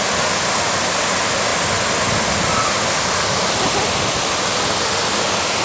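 Steady rush of water pouring and splashing into a koi pond.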